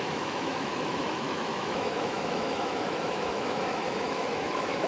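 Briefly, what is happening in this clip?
Steady rush of a waterfall and stream.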